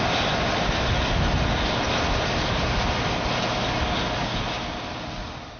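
Case IH combine harvester running as it cuts wheat: a loud, steady drone of engine and threshing machinery, fading out near the end.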